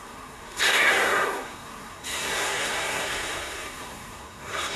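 A smoker taking a sharp breath in off a cigarette, then letting out a long, fading exhale of smoke, with a short breath near the end.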